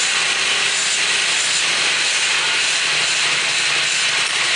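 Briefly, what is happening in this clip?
1948 Chevrolet Fleetmaster's straight-six catching on its first start with the choke held by hand at the carburettor.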